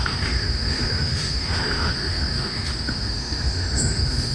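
Steady, high-pitched trilling of a cricket chorus, with a brief higher chirp near the end.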